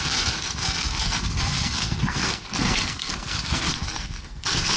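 Clear polythene wrapping crinkling and rustling in quick irregular crackles as a hand pulls a tank bag out of it, loudest near the end.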